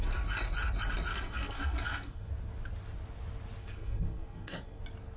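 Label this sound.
spoon stirring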